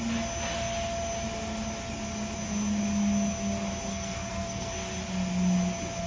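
Steady low background hum with a faint high whine. A lower tone drifts slowly down in pitch as it goes.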